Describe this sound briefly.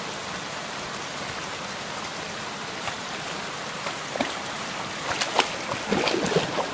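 Shallow river water running steadily, with scattered splashes.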